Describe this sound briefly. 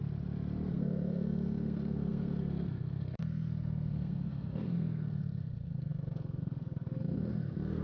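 Mini bike's small single-cylinder engine under way, rising in pitch several times as it accelerates and shifts up.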